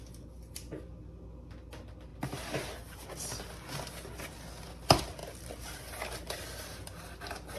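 Cardboard shipping box being opened by hand: starting about two and a half seconds in, the flaps are pulled back with cardboard scraping and rustling, and one sharp knock a little past the middle.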